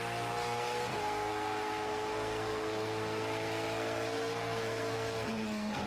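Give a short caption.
Race car engine heard from inside the cockpit, accelerating hard through the gears.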